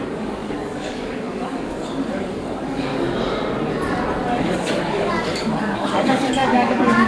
hannover, museum august kestner, museum night
atmosphere at the august kestner museum at the open public museum night 2010 - a walk thru the floors
soundmap d - social ambiences and topographic field recordings
Hanover, Germany, 18 June